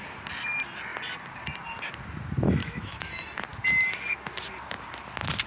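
Footsteps on a pavement, mixed with scattered clicks and knocks of handling, and a short, louder low rumble about two and a half seconds in.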